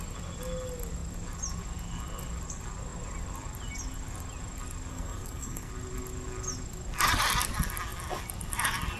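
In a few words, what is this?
insects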